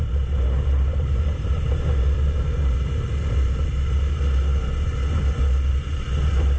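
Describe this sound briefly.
Yamaha YZF-R3's parallel-twin engine running at a steady cruising speed on the highway, its pitch holding even, under a heavy low rumble of wind on the microphone.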